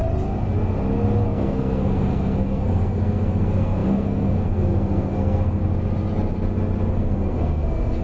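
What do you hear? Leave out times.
Heuliez GX 127L city bus heard from inside.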